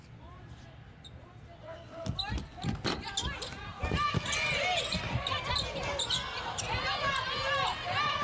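A basketball thumps on a hardwood court a few times. From about four seconds in, sneakers squeak rapidly and repeatedly on the hardwood amid more ball bounces as play runs up the court.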